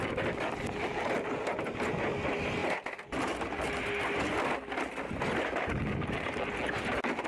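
Scrap sheet steel, including a furnace cabinet, being dragged and tipped out of a pickup bed: continuous scraping and clattering metal with many small knocks, briefly easing about two and a half seconds in.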